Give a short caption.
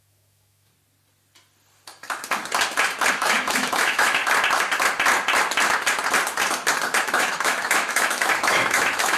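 Small audience applauding.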